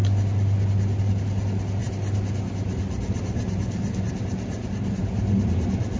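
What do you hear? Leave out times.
Coloured pencil scratching lightly on hot-pressed watercolour paper in short, repeated shading strokes, over a steady low hum.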